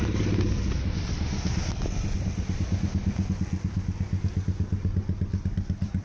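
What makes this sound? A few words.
vehicle engines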